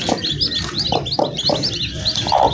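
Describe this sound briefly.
Newly hatched chicks peeping in quick, continuous high chirps.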